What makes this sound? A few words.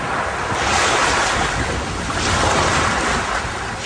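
ocean waves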